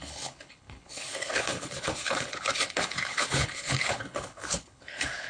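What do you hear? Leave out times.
Banknotes and the plastic zip envelopes of a ring-binder budget planner being handled: faint rustling and crinkling with scattered light clicks, as the binder's metal rings are worked.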